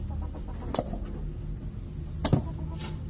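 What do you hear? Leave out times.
Small axe chopping wood: a dozen or so sharp, irregular strikes.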